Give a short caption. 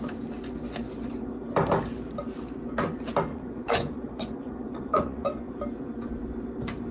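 Scattered light clinks and taps of a stainless steel pot and a small steel bowl as handfuls of rose petals are laid around the bowl's edge.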